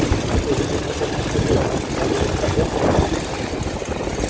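Low, uneven rumble of a vehicle on the move along an unpaved road, with a brief louder burst about three seconds in.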